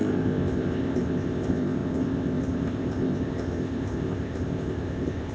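A steady low buzzing hum with a noisy haze, unbroken and even in level, as a phone receives an incoming call.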